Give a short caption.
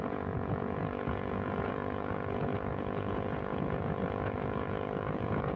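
Motorcycle engine running while riding along a road.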